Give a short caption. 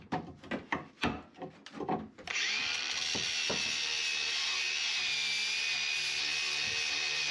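Cutting a lap joint in a wooden bearer.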